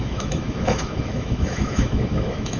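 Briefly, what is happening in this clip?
A computer mouse clicking, a handful of short sharp clicks, several in quick pairs, over a low room hum.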